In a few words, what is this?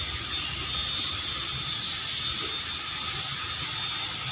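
background noise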